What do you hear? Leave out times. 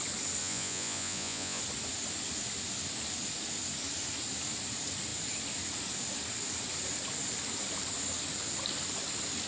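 Steady rushing of waterfall water pouring over rocks into a pool.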